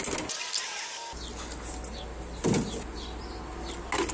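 Plastic clicks and knocks from a hand-pump garden pressure sprayer as its pump head and dip tube are fitted into the bottle. A dull thump comes about two and a half seconds in, and a few sharp clicks near the end.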